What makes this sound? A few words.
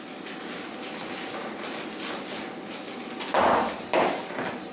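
knocks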